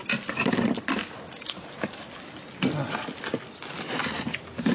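Irregular clicks, taps and short scuffs as small monkeys move about and pick at spilled rice on a plastic table top.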